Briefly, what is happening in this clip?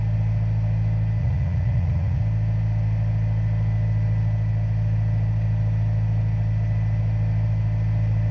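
Bobcat skid steer's diesel engine running steadily, heard from inside the open cage cab.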